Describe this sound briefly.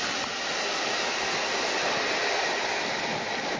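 Jet noise from an Ilyushin Il-76's four Soloviev D-30KP turbofans as the freighter rolls along the runway.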